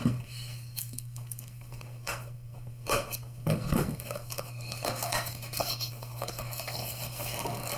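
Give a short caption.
Scissors cutting open a small cardboard box, with sharp snips and clicks and the rustle and tear of cardboard and tape. A steady low hum runs underneath.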